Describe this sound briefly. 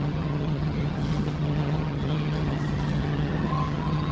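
A steady low mechanical hum over even rumbling noise.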